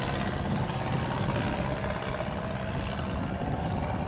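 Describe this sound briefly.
Cessna 172R Skyhawk's four-cylinder piston engine and propeller droning at takeoff climb power as it flies overhead.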